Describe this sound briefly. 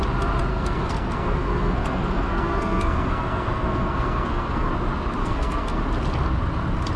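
Road traffic heard from a moving e-bike: cars going by, with a couple of louder swells as vehicles pass, over steady riding noise.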